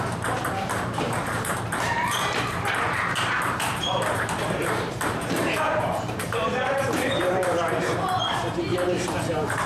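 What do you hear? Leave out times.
Table tennis balls ticking off paddles and the table in quick rallies, with more clicks from play at the neighbouring tables, over people talking.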